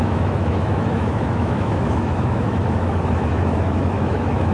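Steady low rumble of ship and harbour machinery with a constant low hum, over open-air harbour noise; no distinct events.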